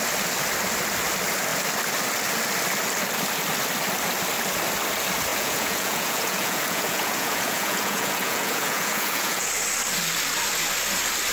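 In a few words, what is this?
stream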